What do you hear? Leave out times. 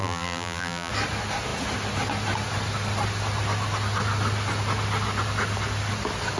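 Golden retriever gnawing on a carabao horn chew: irregular scraping clicks of teeth on hard horn, with the dog panting.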